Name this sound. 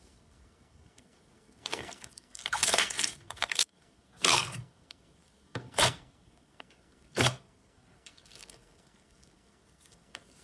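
slime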